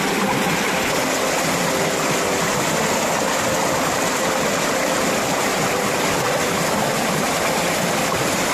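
Shallow rocky mountain stream rushing steadily over boulders and through a net stretched across the current.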